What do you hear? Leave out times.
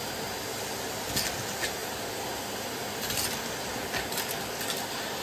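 Bosch bagless canister vacuum cleaner running steadily while its bare suction tube picks Lego bricks off a laminate floor.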